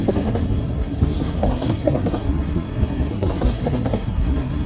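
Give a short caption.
Freight train of loaded tank cars rolling past, steel wheels clicking over rail joints in a repeating clickety-clack over a steady rumble.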